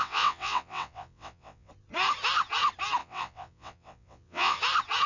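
Witch-like cackling laugh of the Mak Lampir character, in three bouts. Each bout starts with a few loud notes and trails off into a run of quicker, fainter ones.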